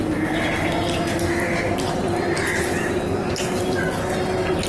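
Eating sounds: wet chewing and mouth smacks, with fingers mixing rice and curry on steel plates, and a few sharp clicks among them. A faint steady hum runs underneath.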